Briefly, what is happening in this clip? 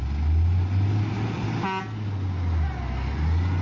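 Heavy diesel dump trucks running under load at low speed, a steady low engine drone.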